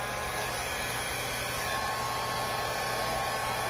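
Handheld hair dryer running steadily: a rush of air with a faint whine, blowing wet acrylic pouring paint across a canvas in the blowout technique.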